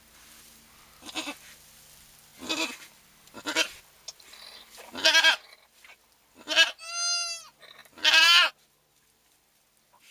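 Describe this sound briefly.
Goats bleating around a newborn kid.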